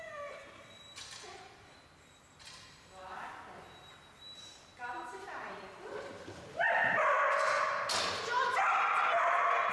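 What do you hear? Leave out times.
Collie-type dog barking excitedly.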